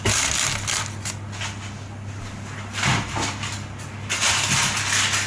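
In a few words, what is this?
packaging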